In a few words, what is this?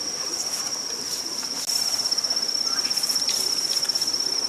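insects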